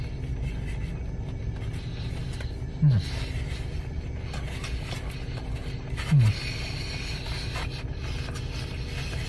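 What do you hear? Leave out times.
A man chewing a mouthful of carne asada taco with faint, scattered mouth clicks, the steak dry and chewy.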